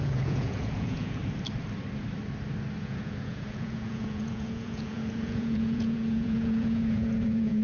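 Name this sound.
engine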